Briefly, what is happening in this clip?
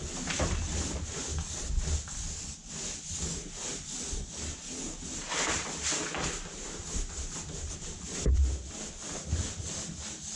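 Purdy 6.5-inch jumbo White Dove roller sleeve rolling gloss paint onto a door, a continuous scratchy rubbing.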